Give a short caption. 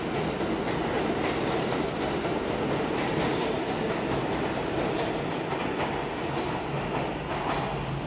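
R142A subway train pulling out of the station.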